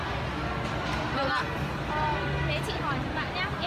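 Girls' voices talking briefly and indistinctly over a steady low background rumble outdoors.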